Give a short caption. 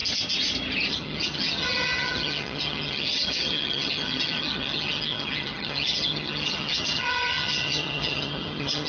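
Many small birds chirping and twittering without a break.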